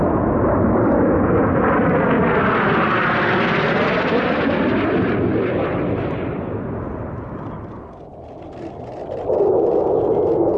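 F-16 fighter jet's single engine passing low and close: the noise swells with a sweeping, phasing tone over the first few seconds, then fades away by about eight seconds in. About nine and a half seconds in, the noise of another jet cuts in abruptly.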